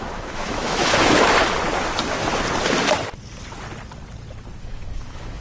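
Small waves breaking and washing up a sandy shore, swelling and fading. About three seconds in it changes suddenly to wind rumbling on the microphone.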